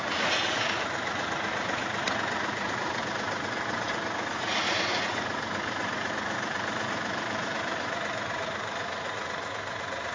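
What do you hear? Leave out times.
New Holland tractor's diesel engine running steadily while it pulls and drives a PTO-powered potato digger.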